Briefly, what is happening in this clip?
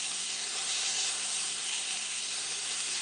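Belt grinder running steadily, its abrasive belt sanding a scabbard piece held against it over the contact wheel: a continuous grinding hiss with a faint machine hum.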